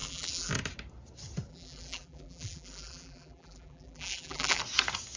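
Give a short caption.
Origami paper rustling and crinkling in bursts as a folded sheet is opened out flat and folded again.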